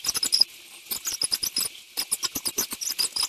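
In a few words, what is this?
sped-up audio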